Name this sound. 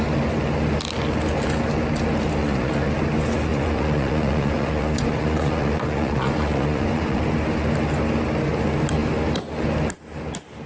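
machine hum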